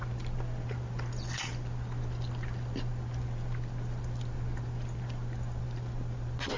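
A person chewing bubble gum with soft mouth clicks while trying to blow a bubble, with two sharp louder snaps, one about one and a half seconds in and one near the end.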